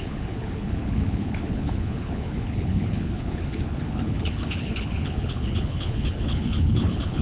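Diesel locomotive approaching slowly, its engine a steady low rumble that swells briefly near the end. In the second half a rapid high ticking repeats about five times a second over it.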